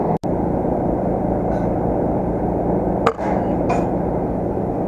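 A single sharp air-rifle shot about three seconds in, over a steady mechanical drone with a low hum.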